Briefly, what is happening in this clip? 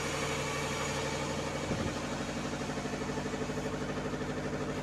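Band sawmill running steadily with a hum.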